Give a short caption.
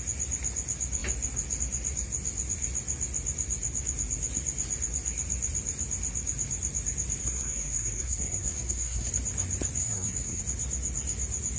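Crickets chirping in a steady high-pitched trill, with a low background hum and a few faint knocks.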